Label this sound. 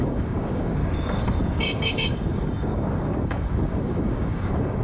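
bicycle horn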